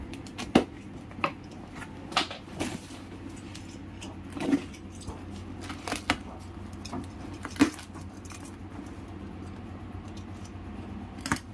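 Box cutter slicing the plastic strapping and packing tape on a cardboard carton, with scattered clicks, scrapes and rustling of cardboard as the box is cut open and handled.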